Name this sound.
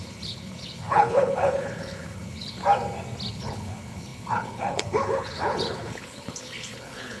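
dog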